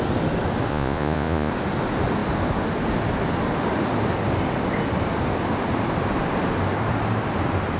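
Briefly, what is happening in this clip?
Pacific surf breaking and washing up a sandy beach: a steady roar of waves without pause, with wind rumbling on the microphone.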